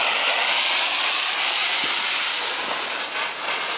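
Lit Comet cubic cannon cracker (Kanonenschlag) hissing steadily and loudly as its fuse burns and it spews smoke. The hiss cuts off suddenly at the very end as the cracker goes off with a bang.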